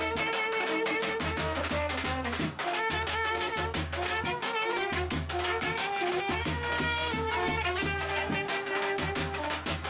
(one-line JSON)
{"title": "Trubaci u Knez Mihajlovoj, Belgrade", "date": "2011-06-15 17:10:00", "latitude": "44.82", "longitude": "20.45", "altitude": "115", "timezone": "Europe/Belgrade"}